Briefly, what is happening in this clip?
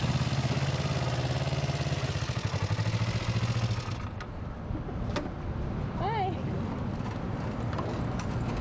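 Motorcycle engine running steadily as the bike is ridden.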